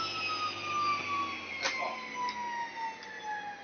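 Table saw's blade and motor winding down after being switched off: a whine falling slowly in pitch. A single wooden knock comes about two seconds in.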